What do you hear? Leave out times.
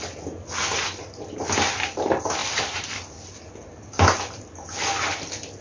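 Hands squishing and tossing oily, spice-coated jackfruit pieces in a steel bowl: faint, irregular wet swishes.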